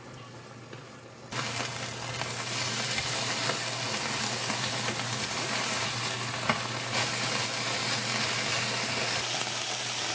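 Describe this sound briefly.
Food sizzling in a hot pan: vegetables going into a simmering spicy potato braise. After a quieter stretch with a few sharp clicks, it gives way to loud, steady sizzling as flounder fillets fry in a square frying pan.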